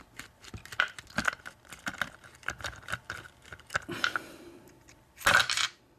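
Small metal clicks and clinks as an American 1100 padlock is taken apart and its core and pin parts come out onto a tray, with a louder clatter of parts a little past halfway.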